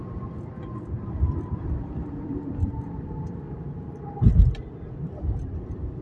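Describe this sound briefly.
Driving noise inside a 2011 Acura TL's cabin: a low engine and road rumble, with a faint tone that slowly falls in pitch as the car eases off.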